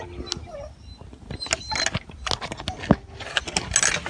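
Handling noise from a phone being moved about: irregular scrapes and clicks, with one sharp knock about three seconds in.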